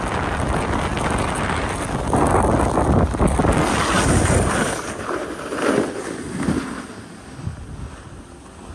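Wind rushing over the microphone mixed with the hiss and scrape of edges sliding over groomed snow during a downhill run. The rush is loudest a few seconds in, then eases after about five seconds, with a couple of short swells.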